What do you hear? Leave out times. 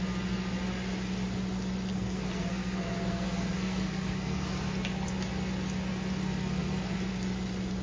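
A steady low hum with no change in level, and a few faint soft taps over it.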